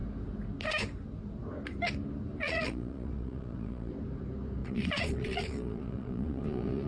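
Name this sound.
cat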